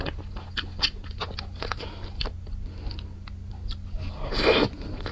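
Close-up wet chewing and mouth smacks of a person eating a soft mango cream cake, a quick run of small clicks, with two louder, longer sounds near the end.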